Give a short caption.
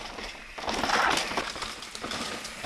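Mountain bike on a rocky forest trail: tyres rolling and rattling over rock and dirt. Two rushes of tyre noise as the bike passes close.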